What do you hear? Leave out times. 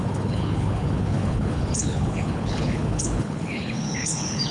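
Recorded birdsong ambience.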